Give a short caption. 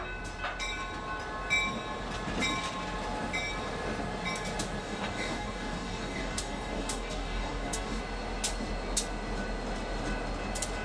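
Railroad grade-crossing warning bells ringing in a steady repeating pattern, the crossing signals activated by an approaching train.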